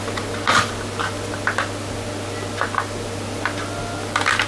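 Irregular light clicks and taps of a plastic Play-Doh Fun Factory press being worked and handled, about a dozen in all, with the sharpest about a second in and near the end. A faint steady low hum runs underneath.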